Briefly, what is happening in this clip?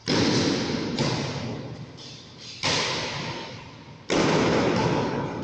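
Badminton rackets striking a shuttlecock in a rally.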